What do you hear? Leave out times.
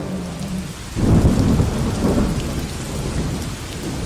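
Steady rain hiss.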